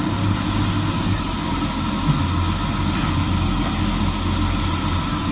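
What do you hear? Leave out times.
Steady low rumble of a tour boat's engine under way, mixed with wind buffeting the microphone and the rushing of the waterfall and spray.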